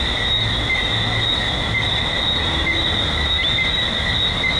The sounds of Saturday night at Herdmanston Lodge on a quiet(ish) street in Georgetown, Guyana. You can hear an ensemble of crickets mixing with bassy sound systems, distant car horns, and the general buzz of distant activity.
Demerara-Mahaica Region, Guyana